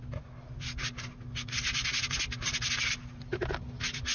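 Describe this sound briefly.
Paintbrush scrubbing a gouache wash back and forth across a watercolor postcard.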